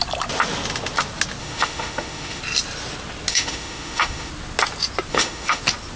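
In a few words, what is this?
pouring water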